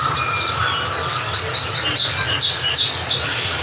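Birds chirping: short high chirps repeating a few times a second over a steady background hiss, heard through a video call's shared audio.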